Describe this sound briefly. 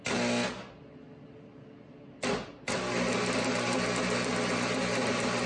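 Stick welder arc on steel: three short bursts as the arc is struck.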